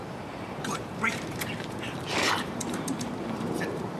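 A young golden retriever puppy making a few short, high squeaky whines and yips, with a louder, rougher one about halfway through.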